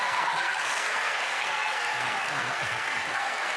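Large audience applauding and laughing after a joke. The clapping is loudest at the start and eases a little after the first second.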